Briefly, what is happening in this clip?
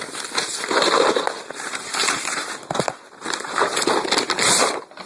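Packaging rustling and crinkling as it is handled, with many small irregular clicks and knocks.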